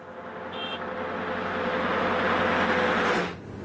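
A truck approaching along the road, its engine and tyre noise growing steadily louder for about three seconds and then cutting off abruptly. A brief high chirp sounds about a second in.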